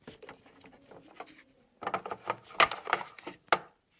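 Handling noise: rustling, then a quick run of small taps and clicks about one and a half seconds in that lasts about two seconds, as plastic toy figurines are moved and tapped about by hand and the phone is handled.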